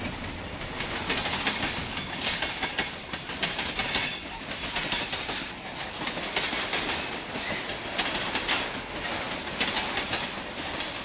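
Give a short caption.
Freight train passing close at speed: a steady rolling rumble with the wheels clacking repeatedly over rail joints.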